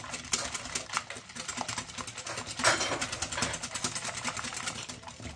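Wire whisk beating eggs in a glass bowl, its tines clicking rapidly against the glass, with one louder clack about halfway through.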